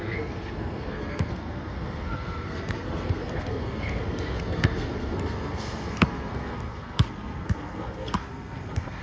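A basketball bouncing on an outdoor asphalt court: a string of sharp, irregularly spaced thuds over steady open-air background noise.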